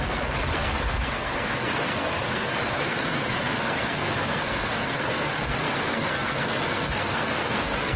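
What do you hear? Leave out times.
Steady rush of flowing water from a mountain stream or waterfall, an even, unbroken noise.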